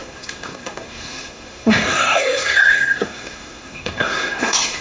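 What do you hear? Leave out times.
Dry churro cereal poured from its box into a glass bowl.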